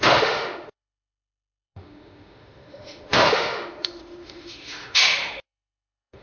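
Semi-automatic pistol fired in slow, single shots: two sharp bangs about three seconds apart, then a third, quieter bang about two seconds later, each with a short ringing tail.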